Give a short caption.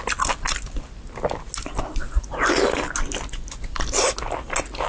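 Close-miked biting and chewing of chili-coated whole squid: a dense run of short mouth clicks and smacks, with a few louder bites.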